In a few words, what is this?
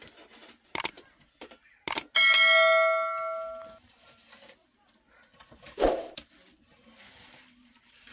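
metal object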